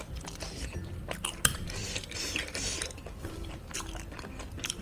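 Close-miked chewing of spicy seblak and boneless chicken feet: wet mouth sounds with scattered short, sharp clicks.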